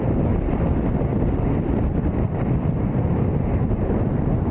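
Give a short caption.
Riding a motorcycle: a steady rush of wind on the microphone over engine and road noise.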